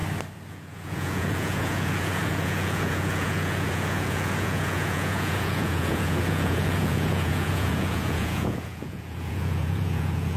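A truck driving through deep floodwater: a steady low engine drone under the rushing, splashing wash of water pushed off the side of the vehicle. The sound drops briefly twice, about half a second in and near the end.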